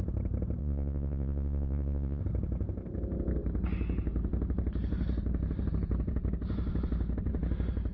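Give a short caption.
ATV engine idling steadily with an even low firing rhythm.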